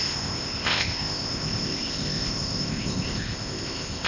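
Steady high-pitched drone of insects, with a short hiss about a second in and another near the end.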